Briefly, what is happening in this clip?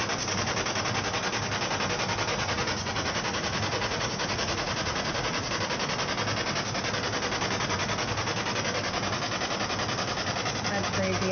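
Steady radio static with a fast, even flutter from a ghost-hunting spirit box. It is left running for the spirits to answer through.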